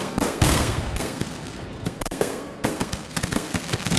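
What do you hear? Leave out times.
Fireworks firing in quick succession close by: launch thumps and overhead bursts with crackle and hiss, one on top of another with hardly a gap.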